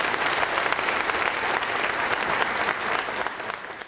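A large congregation applauding, a dense patter of many hands clapping that fades out and stops near the end.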